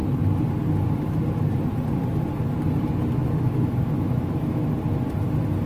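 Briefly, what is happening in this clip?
Steady low hum and rumble of running machinery, with a few faint steady tones and no separate clicks or beeps.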